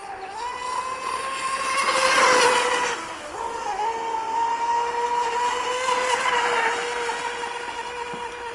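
Fast electric RC outboard boat's 4S 3660 motor running hard, a steady high-pitched whine with a rush of spray hiss as it passes closest about two and a half seconds in. The whine fades as the boat runs away near the end.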